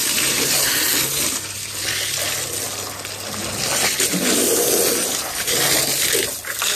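A strong jet of water from a hose spraying and splashing onto a tractor's muddy rear tyre: a steady hissing splatter that rises and falls as the jet moves over the tyre.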